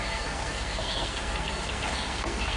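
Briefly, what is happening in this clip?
Outdoor pond ambience: birds chirping in short, scattered calls, with occasional sharp clicks over a low steady rumble.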